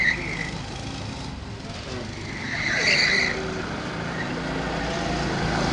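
Go-kart engines buzzing as karts lap the track, with two short high-pitched squeals, one just after the start and a louder one about three seconds in. The engine noise grows louder near the end as a kart comes closer.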